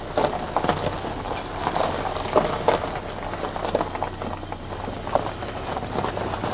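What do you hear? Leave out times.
Footsteps crunching through dry overgrown brush and weeds.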